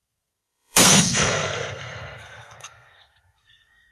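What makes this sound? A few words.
rifle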